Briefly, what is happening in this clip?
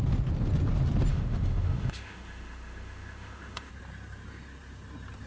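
Vehicle driving over rough ground.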